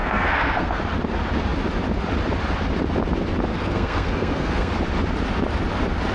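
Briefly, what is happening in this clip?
Steady road and wind noise of a car driving at speed, over a low rumble of engine and tyres.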